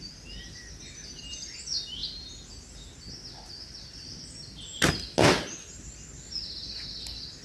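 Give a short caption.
Heavy-draw longbow loosing arrows.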